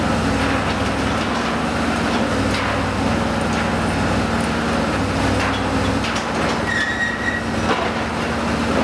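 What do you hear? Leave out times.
Menck M154 cable-operated crane working a clamshell grab: its engine runs with a steady drone throughout, with a few knocks and crashes of rubble mixed in.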